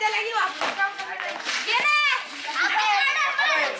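Children shouting and calling out to one another during a game of street cricket, with one sharp knock a little under a second in and a long high-pitched call about two seconds in.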